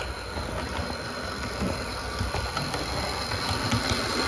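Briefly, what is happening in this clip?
Bachmann Daisy diesel railcar model running on the track.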